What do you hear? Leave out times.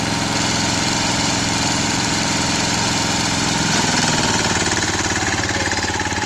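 Mahindra Yuvraj 215 tractor's single-cylinder diesel engine running steadily as it pulls a disc harrow through tilled soil.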